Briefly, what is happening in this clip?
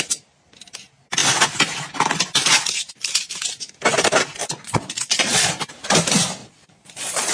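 Plastic and foil packaging crinkling and rustling in the hands, with short taps and clicks as packets are set into plastic drawer organizers. It comes in bursts broken by brief pauses.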